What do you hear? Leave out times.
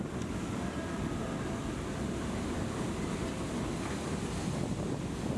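R32 subway train rumbling into an elevated station and slowing, with faint wheel and brake squeal.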